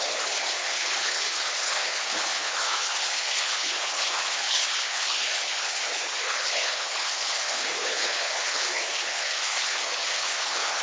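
Hammam foam massage: a steady, rain-like hiss of wet soap lather as hands rub foam over a body on the marble slab.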